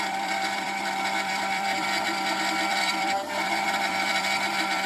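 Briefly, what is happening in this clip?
Sec-9 PRO key cutting machine running steadily with a whine as its cutter mills a high-security car-key blade.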